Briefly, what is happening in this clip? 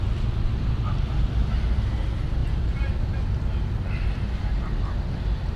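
Steady low rumble of outdoor background noise, with a few short, sharper sounds that rise above it.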